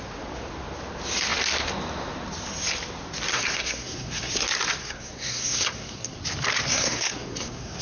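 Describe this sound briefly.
Dry leaves and paper rustling as they are handled.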